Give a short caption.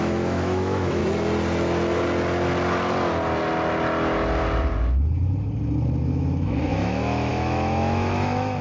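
Supercharged, cammed 5.7 Hemi V8 of a 2011 Ram 1500 R/T on a drag-strip run.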